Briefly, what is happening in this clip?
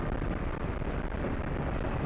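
Motorcycle riding at speed, heard from the rider: a heavy wind rumble over the microphone with the engine running steadily underneath, its note shifting a little with the throttle.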